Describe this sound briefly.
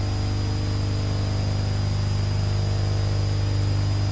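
A steady low hum with faint hiss and a thin high whine above it, unchanging throughout.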